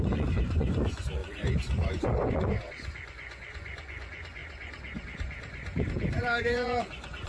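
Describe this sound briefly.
A 12 V Whale Gulper diaphragm waste pump running steadily, drawing toilet waste from a narrowboat's holding tank into a drum.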